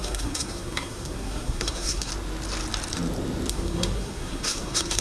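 Whole spices, bay leaf and cinnamon, faintly crackling in hot oil in a pan: scattered small, irregular pops and ticks as they begin to splutter.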